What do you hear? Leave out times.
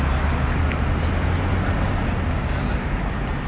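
Street traffic passing.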